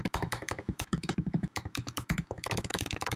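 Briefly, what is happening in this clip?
Fast, steady typing on a computer keyboard.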